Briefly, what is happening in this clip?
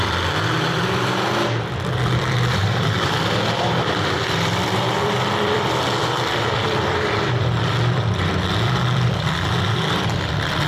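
Several demolition derby cars' engines running and revving together, their pitches rising and falling, with a few sharp bangs of cars colliding.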